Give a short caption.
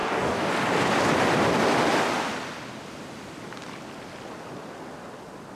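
Surf washing up a beach.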